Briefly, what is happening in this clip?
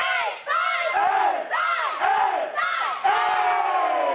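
Women's voices chanting a sorority call in unison.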